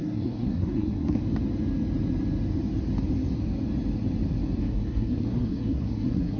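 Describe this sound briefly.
Cabin noise of an Airbus A320-214 on final approach, heard from a window seat by the CFM56-5B engine: a steady, loud, deep rumble of airflow and engines with a faint steady hum above it.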